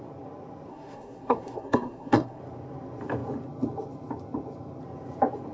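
Hard wood-and-metal knocks and clunks as a small cast-iron drill press vise with wooden jaw blocks is handled and set around a brass rod: three sharp knocks in quick succession about a second in, then softer, scattered clunks.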